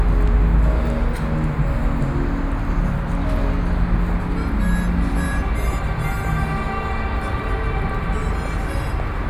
楊浦區五角場, Shanghai - in the Street
in the Street, traffic sound, Binaural recording, Zoom H6+ Soundman OKM II
20 November, ~00:00